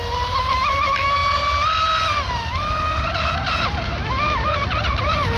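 RC speedboat's 4074 2000kV brushless motor whining hard at speed. Its pitch wavers and dips as the boat runs laps, then climbs sharply to a louder, higher whine near the end.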